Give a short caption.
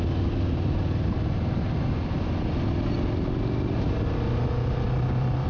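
Motorcycle engine running steadily under way.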